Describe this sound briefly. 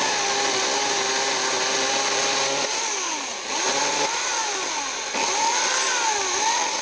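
Portland 14-inch 9-amp electric chainsaw running and cutting through tree limbs, its whine dipping and recovering as the chain bites into the wood. It runs in three bursts.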